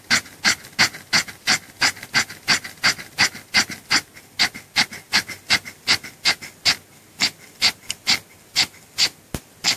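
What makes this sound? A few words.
dog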